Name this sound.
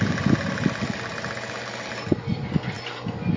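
sewing machine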